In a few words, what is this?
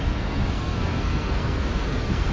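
traffic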